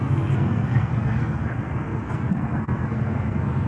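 Outdoor street ambience: a steady low rumble of road traffic, with no single event standing out.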